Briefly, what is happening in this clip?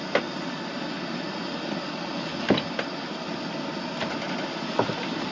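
Olive oil heating in a frying pan on a propane camp stove: a steady hiss with scattered clicks and knocks of utensils.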